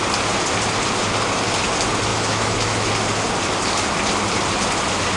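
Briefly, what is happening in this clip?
Heavy tropical rain falling steadily: an even hiss of rain.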